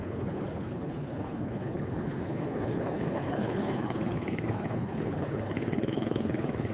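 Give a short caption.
Steady traffic noise from riding a motorbike through dense city traffic: motorbike engines and road noise, fairly loud throughout.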